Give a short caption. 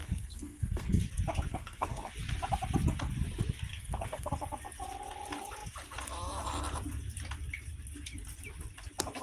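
Backyard hens clucking and making short, drawn-out calls off and on as they feed, over a low rumble.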